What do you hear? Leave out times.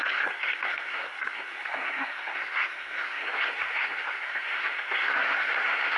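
Mountain bike riding along a dirt forest trail: a steady hiss of tyres over dirt and leaves, with scattered clicks and rattles from the bike as it goes over roots.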